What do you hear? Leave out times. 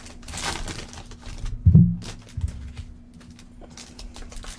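Foil trading-card packs (Panini Contenders Basketball) being torn open, the wrappers crinkling and rustling in the hands, with a few dull knocks spread through.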